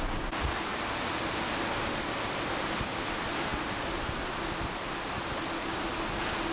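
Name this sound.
street ambience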